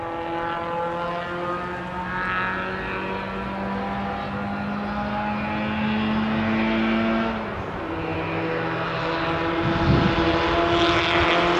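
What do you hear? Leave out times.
Fiat 127 race car's four-cylinder engine, getting louder as the car approaches.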